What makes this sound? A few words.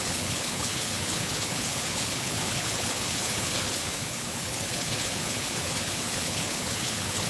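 rain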